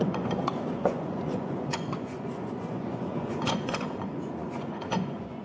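Wooden rolling pin rolled back and forth over dough on a plastic cutting board: a steady rubbing, with a few light clicks and knocks scattered through it.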